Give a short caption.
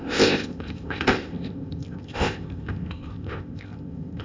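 Close-miked eating of brothy spicy instant noodles.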